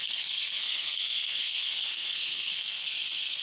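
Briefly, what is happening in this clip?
Flour-dredged small fish frying in hot oil in a wok: a steady, crackling sizzle.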